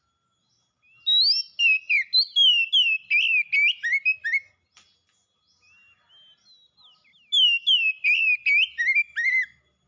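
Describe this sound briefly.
Oriental magpie-robin singing.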